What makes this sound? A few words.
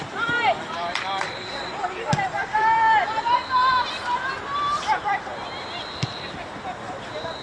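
football players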